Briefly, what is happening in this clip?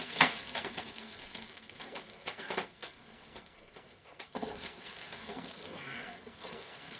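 Clear plastic packaging bag rustling and crinkling as a laser printer is pulled up out of it and its cardboard box.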